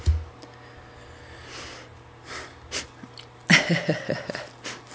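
A person's breath and a short wordless murmur about four seconds in, with a couple of soft thumps at the start and light clicks.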